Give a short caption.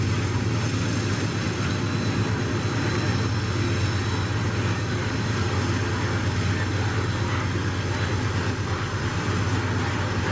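Iron-ore freight train passing: the steady low drone of GE AC44i diesel-electric locomotives over the running noise of ore gondola wagons rolling on the rails.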